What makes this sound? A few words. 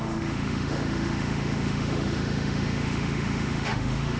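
cat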